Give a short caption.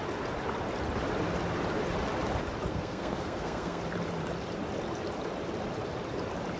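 Small shallow brook running steadily over its bed, with continuous babbling and splashing of water.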